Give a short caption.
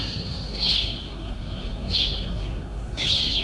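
Birds chirping.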